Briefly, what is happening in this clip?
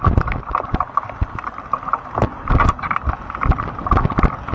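Fat-tire electric bike jolting over rough grass: a quick irregular run of knocks and rattles over a low rumble.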